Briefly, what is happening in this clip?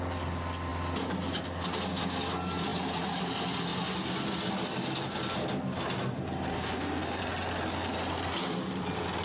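Takeuchi TL240 compact track loader's diesel engine running steadily as the machine drives and turns, with its backup alarm beeping in several spells as it reverses.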